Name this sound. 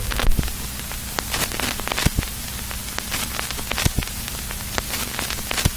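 footsteps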